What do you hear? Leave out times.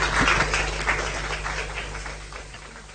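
An audience applauding.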